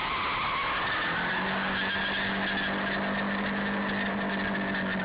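A car being driven hard, heard from inside: loud, steady road and engine noise. About a second in, a steady engine tone joins and holds until shortly before the end.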